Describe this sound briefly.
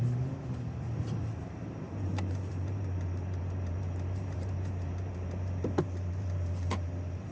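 Car engine heard from inside the cabin while driving, its note rising in several steps as the car picks up speed, with steady stretches between.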